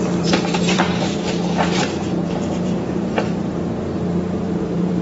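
A handful of faint, light clicks and taps from a glass beaker, glass stirring rod and aluminium wire being handled, the one about a second in the loudest, over a steady low room hum.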